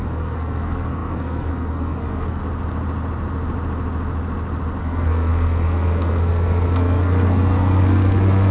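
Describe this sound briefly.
Dodge Ram's Cummins turbo-diesel engine, heard from inside the cab, pulling under hard throttle.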